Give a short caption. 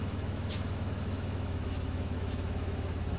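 A steady low mechanical hum.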